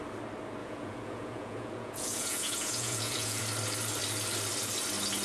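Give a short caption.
Paneer cubes frying in hot oil and ghee in a pan.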